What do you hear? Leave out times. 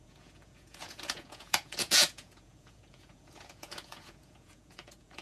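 Soft plastic baby-wipe packet rustling and crinkling as it is handled and wipes are pulled out, in short scattered rustles.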